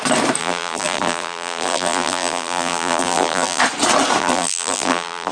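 A package being handled and pulled open by hand close to the microphone: a dense run of irregular clicks, crinkles and light clatter.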